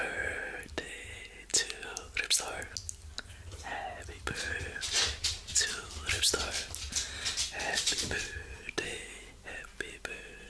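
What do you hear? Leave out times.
A man whispering close to the microphone, in breathy unvoiced speech broken by short mouth clicks.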